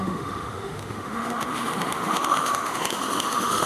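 16mm-scale live-steam garden railway locomotive running close by: a steady hiss of steam with quick, irregular clicking from its wheels and motion, growing louder about a second in.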